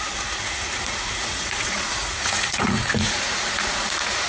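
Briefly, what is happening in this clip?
Squid pieces sizzling steadily in a frying pan, with a few sharp knocks and clinks here and there.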